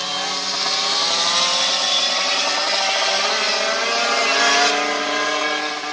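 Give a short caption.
Several small two-stroke moped engines running at once, their pitches rising and falling against each other as the riders open and close the throttle.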